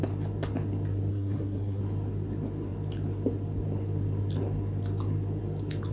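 A person chewing a fresh hot chili pepper, with scattered small clicks from the mouth, over a steady low hum.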